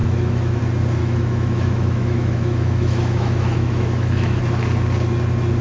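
A steady low hum, even in level throughout, with a few faint scratchy rustles in the second half as athletic tape is wrapped around the foot and heel for heel locks.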